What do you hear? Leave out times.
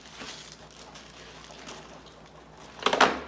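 Plastic bag crinkling and rustling as a pair of binoculars is unwrapped from it.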